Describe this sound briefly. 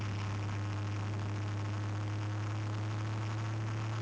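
Vehicle engine heard from on board, running at steady revs under load on an uphill road. It makes a loud, constant drone with a rushing noise over it.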